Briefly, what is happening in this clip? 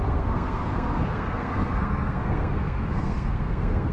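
Steady rushing wind noise on a GoPro's microphone while riding a road bike.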